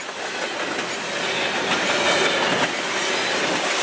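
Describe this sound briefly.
Double-stack intermodal well cars of a freight train rolling past close by: a steady rumble and rattle, with wheels clacking over rail joints.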